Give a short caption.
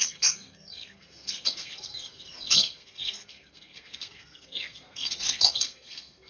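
A flock of finches and other small cage birds in an aviary chirping and twittering almost without pause, many high, short calls overlapping, with now and then a sharp click or flutter.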